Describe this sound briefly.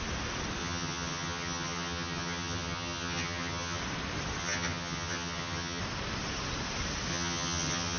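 Steady hiss of falling or running water, with a handful of sharp clicks.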